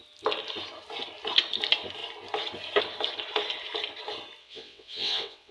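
Wooden spoon stirring a thick, wet porridge of wheat, rice and lentils with shredded chicken in a pan: irregular wet stirring and scraping strokes, with a brief pause about four and a half seconds in.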